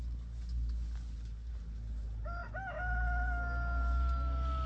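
A rooster crowing once, beginning about two and a half seconds in: a couple of short rising notes, then one long held note that drops away at the end. A steady low rumble lies underneath throughout.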